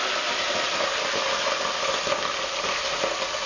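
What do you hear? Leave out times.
Dried omena (small Lake Victoria sardines) sizzling loudly and steadily as they fry in a hot aluminium pot.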